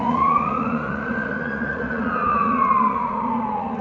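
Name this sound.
fire engine siren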